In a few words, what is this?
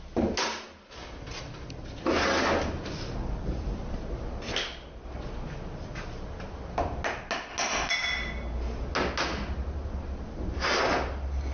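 socket wrench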